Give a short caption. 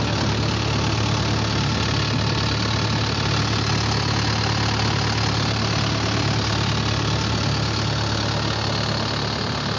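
The four-cylinder diesel engine of an XCMG XE55DA mini excavator idling steadily with its engine cover open.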